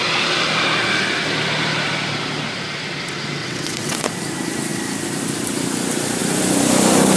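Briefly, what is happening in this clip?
A motor vehicle passing.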